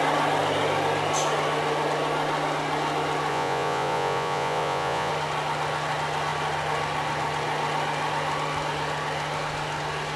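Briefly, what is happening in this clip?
A G-scale garden model train with a long string of tank cars rolls past on outdoor track, its wheels and motors running.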